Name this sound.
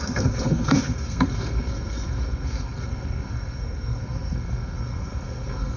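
wood knock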